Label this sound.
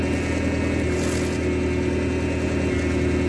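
skid steer engine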